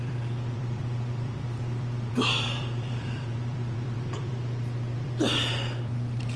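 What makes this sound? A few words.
breathing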